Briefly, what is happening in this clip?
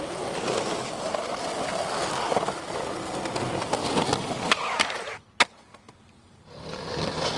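Skateboard wheels rolling on concrete, broken by sharp clacks of the board hitting the ground.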